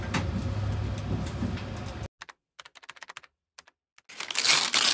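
Low steady rumble of a moving vehicle's interior, cut off about two seconds in. Then a run of light, sharp clicks, and near the end a loud rustling of packaging.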